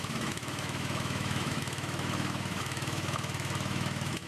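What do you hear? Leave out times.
Small gasoline engine running a homemade impact mill, loud and steady with a harsh noisy hiss over the engine note.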